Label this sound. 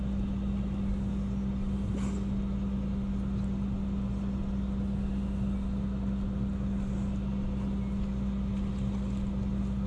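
engine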